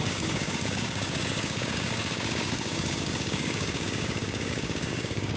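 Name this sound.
small engine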